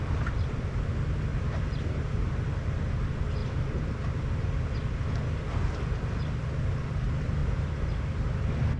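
Steady low rumble of wind buffeting the microphone, with a few faint ticks over it.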